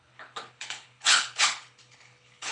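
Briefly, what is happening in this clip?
A series of short, uneven knocks and clatters.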